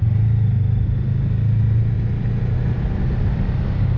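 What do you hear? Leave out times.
Motorcycle engine running while riding, heard from a camera mounted on the bike.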